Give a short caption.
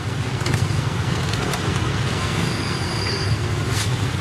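Steady road-traffic rumble, with about five sharp, irregularly spaced knocks of a cleaver chopping roast pork on a wooden board.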